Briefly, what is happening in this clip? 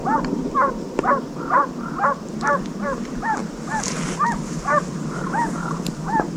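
Hunting hounds giving tongue on a hare's trail.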